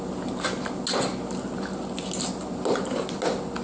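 Eating sounds: a fork picking at a chopped salad and the eater chewing, giving about four short clicks and crunches over a faint steady background.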